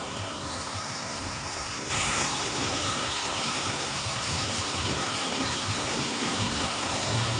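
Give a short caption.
Water poured from a bottle into a hot pan of fried masala and meatballs.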